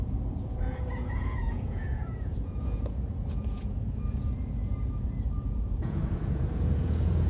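A rooster crowing faintly once, about half a second in, over a steady low rumble.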